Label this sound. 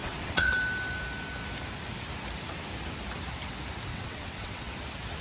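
chime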